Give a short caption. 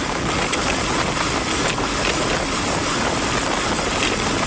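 Loud, steady wind noise buffeting an action camera's microphone on a road bike travelling at about 20 to 28 mph.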